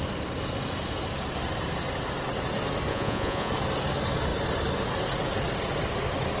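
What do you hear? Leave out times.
Scania G480's six-cylinder diesel engine idling steadily.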